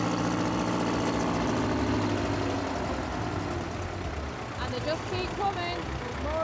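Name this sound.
tractor engine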